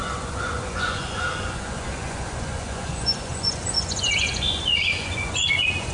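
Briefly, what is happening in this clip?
Songbirds singing in a spring forest.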